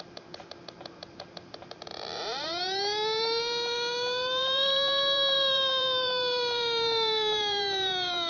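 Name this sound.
leak detector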